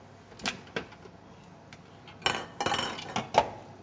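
A spatula knocking and scraping against a food processor's bowl while stirring ground lamb paste. A few separate clicks, a short cluster of knocks about two and a half seconds in, and the loudest knock about three and a half seconds in.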